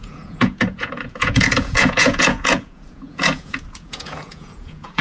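Screwdriver driving the nylon hinge fasteners of a plastic RV toilet seat, giving a run of sharp plastic clicks that come thickest and loudest about one and a half to three seconds in.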